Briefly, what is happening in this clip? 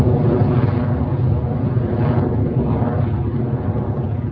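Electron rocket's first stage, nine Rutherford engines, heard as a deep, steady roar with a ragged crackle, slowly fading as the rocket climbs away.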